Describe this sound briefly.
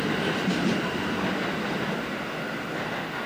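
New York City subway train on the far track running and moving away: a steady rumble of wheels on rail with a faint high whine.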